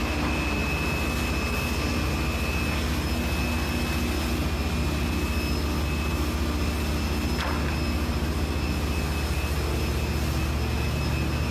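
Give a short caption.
A large engine running steadily.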